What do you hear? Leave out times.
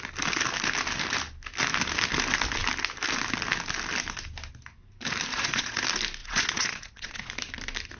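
Crinkling of a plastic biscuit packet being handled and opened, dense for most of the time.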